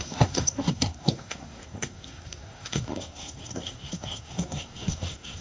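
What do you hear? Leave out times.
Small hand seam roller worked back and forth over an uncured EPDM rubber patch, rolling it in.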